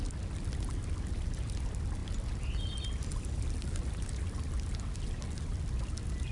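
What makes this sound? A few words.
water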